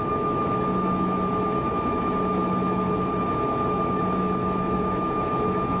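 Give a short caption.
Cabin sound of a Bombardier CRJ-200 taxiing, its GE CF34 turbofans running at steady low power: a steady high whine over a broad engine drone.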